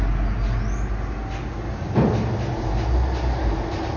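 Gas burner of a taftoon bread-baking machine starting up over a steady low hum. A high whine rises and then holds steady as the blower spins up. About halfway through comes a sudden whump as the burner lights, followed by a steady rushing of the flame.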